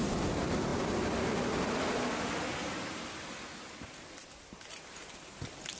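Ocean surf: a wave washes in loudly and fades away over about four seconds. In the second half a few short, sharp clicks stand out over the quieter background.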